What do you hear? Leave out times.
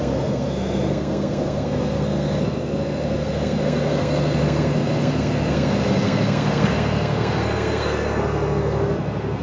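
Caravelle diesel railcar engines running at a station platform.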